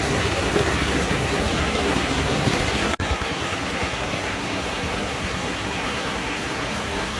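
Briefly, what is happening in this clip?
Steady hiss of water across a flooded rice paddy.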